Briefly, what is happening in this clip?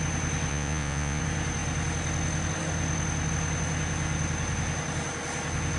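ABG Titan 111 asphalt paver's diesel engine running steadily, a deep even hum with a thin high whine above it.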